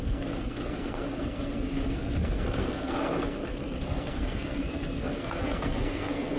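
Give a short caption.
Wind rushing over the camera microphone and knobby tyres rumbling on a dirt trail as a 2020 YT Capra mountain bike rolls along. Small clicks and rattles from the bike and trail run through a steady low hum.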